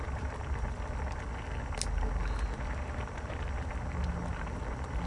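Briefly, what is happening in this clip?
A pot of spicy seafood simmering with a steady bubbling hiss over a low rumble.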